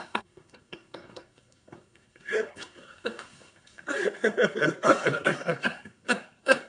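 Two men laughing hard. It starts as short breathy gasps and breaks into loud, repeated bursts of laughter about halfway through.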